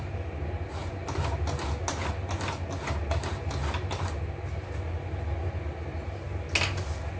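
Irregular light clicks and scrapes of hands handling parts inside an opened embroidery machine's mechanism, mostly in the first half, with one sharper click near the end, over a steady low hum.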